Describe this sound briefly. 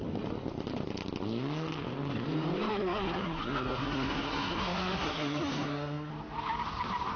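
Several Mitsubishi Lancer Evolution rally cars in turn, their turbocharged four-cylinder engines revving up and dropping again and again through the gear changes as they are driven hard, with tyre noise on loose surface and asphalt.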